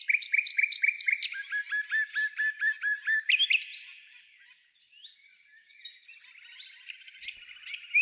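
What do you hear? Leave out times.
Songbirds singing in a forest.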